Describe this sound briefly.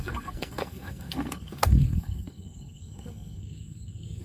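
Irregular clicks, snaps and rustling of mangrove twigs, roots and mud as people move and search through the mangrove undergrowth.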